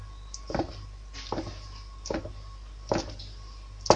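Kitchen knife slicing a hard-boiled egg, its blade knocking on a cutting board five times at an even pace, the last stroke the loudest.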